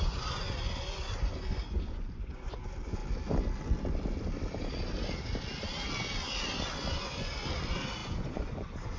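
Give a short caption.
Wind buffeting the microphone with a deep rumble over the whine of an MN-99S 1/12 RC crawler's small 260 electric motor and gearbox as it crawls over rock.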